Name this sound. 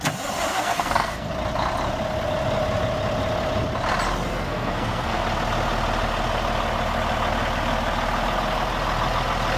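diesel engine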